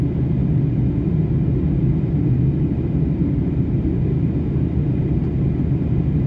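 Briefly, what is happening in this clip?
Cabin noise of a jet airliner taxiing: a steady low rumble from the jet engines at taxi power, heard inside the cabin by a window over the wing, with a faint steady whine above it.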